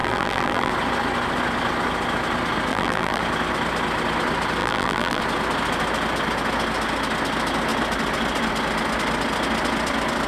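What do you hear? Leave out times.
DAF XF95.480 truck's six-cylinder diesel engine idling steadily.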